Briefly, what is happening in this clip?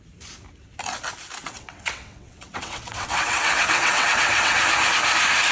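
Silicon carbide grit being ground by hand between a grinder and a glass plate, a steady gritty scrubbing as the glass is frosted into a ground-glass focusing screen.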